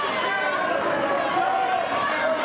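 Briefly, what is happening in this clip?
Crowd of spectators in a gym talking and calling out, many voices overlapping at a steady level.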